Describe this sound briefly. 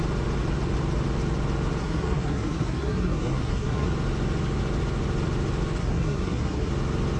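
Helicopter in flight: a loud, steady drone of engine and rotor with an even hum.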